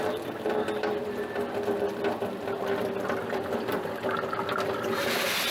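Water ionizer running water out of its spout into a stainless steel sink, with a steady mechanical hum and a few sharp clicks. About four and a half seconds in, a louder, even hiss of running water takes over as the tap's diverter is turned and water pours from a hose into the sink.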